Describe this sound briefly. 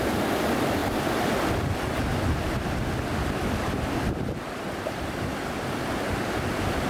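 River rapids rushing over rocks: a loud, steady wash of white water, with wind gusting on the microphone.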